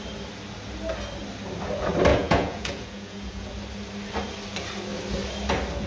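Diced tomatoes and onion sizzling in a nonstick frying pan over a gas flame as the tomatoes break down, with a metal spoon scraping and tapping the pan as they are stirred. The loudest scrapes come about halfway through, with a few more near the end.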